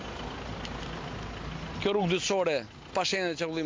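A car engine running close by at low speed, a steady low hum, with a man's voice speaking over it from about halfway.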